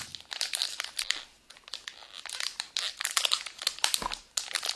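Foil blind-box bag crinkling in quick, irregular crackles as it is squeezed and felt in the hands. A soft thump comes about four seconds in.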